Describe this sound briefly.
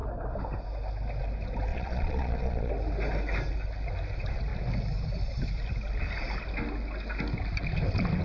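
Underwater rush of turbulent seawater around a shark cage in rough sea, picked up by a GoPro camera underwater and heard muffled and steady.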